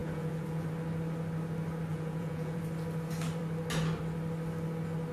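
Steady hum of a microwave oven running. A few light clicks and a short scrape of a pot being moved on the gas stove's grate, the loudest about three and a half seconds in.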